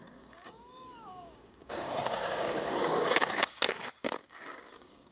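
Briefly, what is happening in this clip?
Skateboard on asphalt and concrete.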